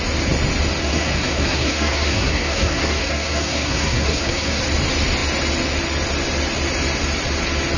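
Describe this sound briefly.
Steady low machine hum with an even hiss from workshop machinery running.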